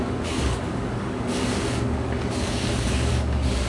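Fine-mist spray bottle spraying water in several short hissing bursts, wetting a silkscreen stencil.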